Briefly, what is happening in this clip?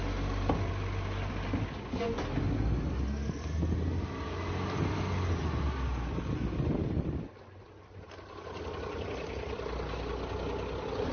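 Side-loader garbage truck's diesel engine running with the distinctive chugging of its automated arm lifting and emptying a wheelie bin, with several sharp clanks from the arm and bin and air-brake hisses.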